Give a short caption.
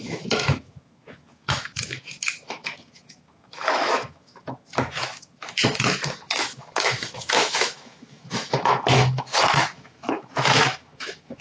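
Box of 2019-20 Upper Deck SP Authentic hockey cards opened by hand and its card pack wrappers torn open and crinkled: a run of short, irregular rustles and rips.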